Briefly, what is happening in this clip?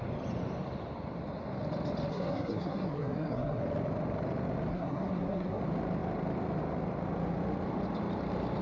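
Go-kart engine running hard close up, its pitch rising and falling as the kart accelerates and lifts through the corners.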